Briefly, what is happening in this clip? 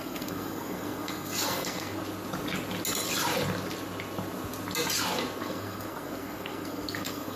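Metal spatula stirring chicken and potato curry in a metal kadai, scraping and clinking against the pan about a dozen times at uneven intervals, over a steady low hum.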